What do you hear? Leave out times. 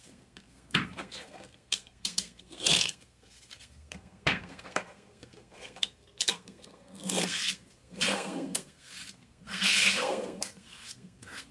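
Small neodymium magnet balls clicking and clattering as they snap together and are pressed into a block, with irregular sharp clicks and longer rattling, scraping sounds as rows of balls slide and roll against each other.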